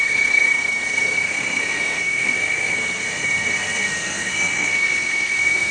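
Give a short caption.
Sukhoi Su-30 fighter's jet engines running on the ground: a steady high whine over a rushing hiss.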